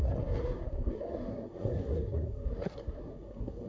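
Low rumbling wind noise buffeting a body-worn camera's microphone, with rustling and a few sharp clicks.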